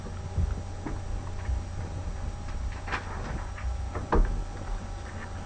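Steady low electrical hum with a few scattered clicks and knocks, the loudest about three and four and a half seconds in.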